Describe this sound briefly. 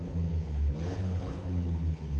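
Hyundai HB20's 1.0 three-cylinder engine revved repeatedly while stationary, with its remote-controlled exhaust cutout valve open so the exhaust sounds sportier than stock.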